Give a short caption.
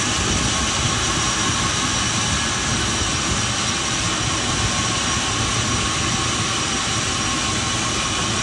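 Large vertical band saw running steadily as boards are fed through it: an even, loud hiss with a few faint steady tones in it and no breaks.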